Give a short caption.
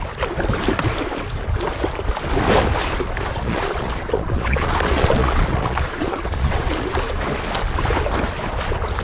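Water lapping and splashing against a moving kayak's hull on a choppy lake, with wind rumbling on the microphone.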